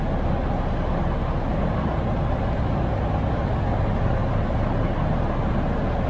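Diesel engine of a Kromhout-Werkspoor-Verheul VB10 city bus running steadily at low speed as the bus creeps forward, with a short hiss near the end.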